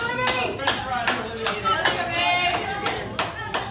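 People clapping in a steady rhythm, roughly three claps a second, with several voices calling out over the claps.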